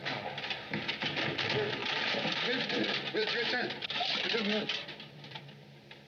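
A man's voice muffled by a gas mask, coming out as low, cooing mumbles over a busy rustling. It all fades away about five seconds in.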